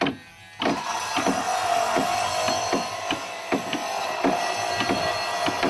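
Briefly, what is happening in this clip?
Woodworking at a wooden boat build. First comes a string of sharp chopping blows on timber.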